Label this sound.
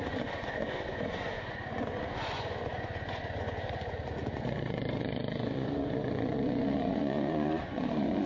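motorcycle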